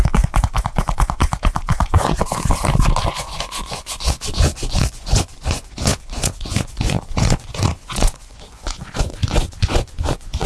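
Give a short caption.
Rubber toilet plunger cup tapped and pressed repeatedly on a wool blanket right beside the microphone, in fast even strokes with low thumps.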